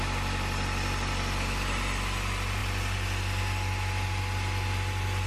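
Honda Prelude's H22A DOHC VTEC four-cylinder engine idling steadily after reassembly. The sound cuts off suddenly just before the end.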